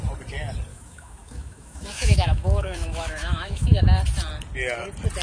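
Voices talking, starting about one and a half seconds in, over an uneven low rumble.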